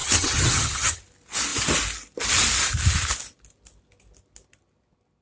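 Clear plastic bag crinkling and rustling in three bursts as it is worked off a small rice cooker, followed by a few faint clicks.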